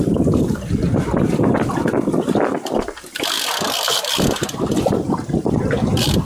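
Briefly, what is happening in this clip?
Irregular knocking, clicking and rattling from hands working gear on a wooden boat.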